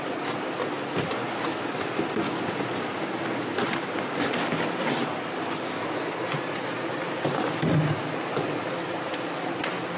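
Cardboard box and packaging being handled: scattered taps, clicks and scrapes, with a louder knock about seven and a half seconds in.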